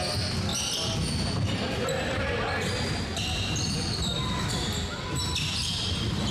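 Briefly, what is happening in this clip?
Basketball game on a hardwood court: the ball bouncing, sneakers squeaking, and players' voices calling, echoing in a large hall.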